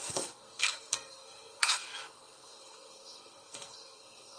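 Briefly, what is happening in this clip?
A metal serving spoon scooping salad and knocking and scraping against a metal pan and an enamel pot: about ten separate clinks and short scrapes, spaced irregularly.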